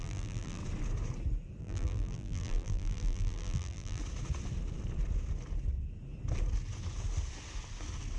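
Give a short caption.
Mountain bike running fast down a forest trail: wind buffeting the on-bike camera's microphone over the rumble of tyres rolling across dry leaves and packed dirt.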